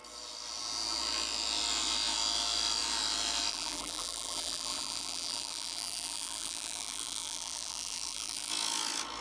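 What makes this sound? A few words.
wood lathe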